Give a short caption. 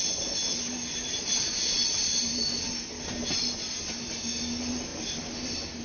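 Passenger train running on the track, heard from an open coach window: a steady rumble and rush of wheels on rail with stretches of high wheel squeal, typical of wheels grinding through curves.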